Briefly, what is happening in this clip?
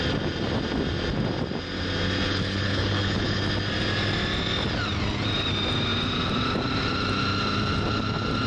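Honda VFR800's V4 engine running under way, close to the onboard camera, over steady wind and road noise. Its pitch rises and falls slowly with the throttle.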